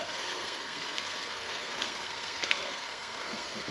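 Peameal bacon sizzling in a frying pan: a steady hiss with a few faint clicks and pops, one a little louder about two and a half seconds in.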